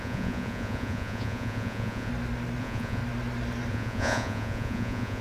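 Steady low room hum with two constant low tones, and one brief soft noise about four seconds in.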